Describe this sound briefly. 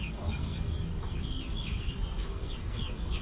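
A flock of chickens calling: many short, high-pitched calls overlapping without a break.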